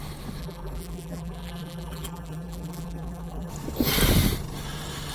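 Fishing reel cranked against a hooked fish on a hard-bent rod, over a steady low hum. About four seconds in, a brief loud rushing noise.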